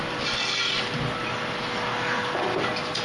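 A fork whisking eggs in a bowl: a scraping rub, strongest about half a second in, with a few light taps.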